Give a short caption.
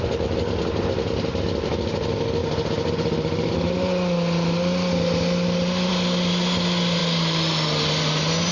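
Turbocharged diesel super/pro stock pulling tractor under full throttle on a pull: the engine note climbs as it loads up against the sled, with a high turbo whistle that rises steeply and holds.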